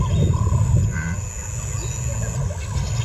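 Bush ambience: a steady low rumble with two short bird calls, about half a second and a second in.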